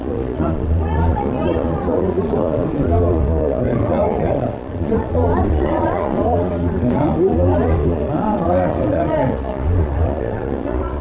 :jaramanah: :at another iraqi bakery: - twentyfour
Syria, 29 October 2008